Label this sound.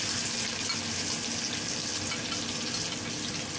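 frying prawns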